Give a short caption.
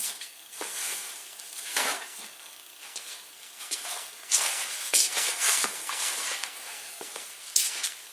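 Workshop handling noises.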